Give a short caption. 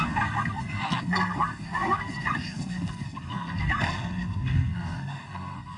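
Animal calls.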